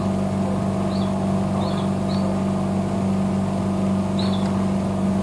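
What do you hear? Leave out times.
Steady low machine hum, with faint short high chirps now and then and a few light clicks.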